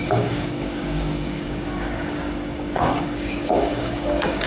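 Wooden rolling pin rolling out semolina dough on a wooden board over a faint steady hum. It gives a few sharp knocks, the loudest about three seconds in, and a quick run of light clicks near the end.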